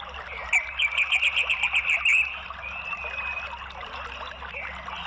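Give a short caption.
Orange-headed thrush calling over the steady rush of running water: short sharp calls scattered throughout.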